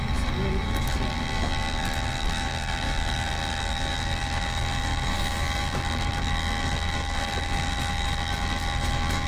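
Steady electrical hum and hiss with faint, fixed high whining tones. Near the end, a loud warning tone from the eNetAlert earthquake early-warning software sweeps sharply upward and holds.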